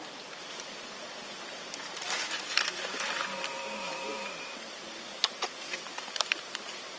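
A flying insect buzzing close by for a couple of seconds in the middle, followed by a run of sharp clicks and crackles near the end.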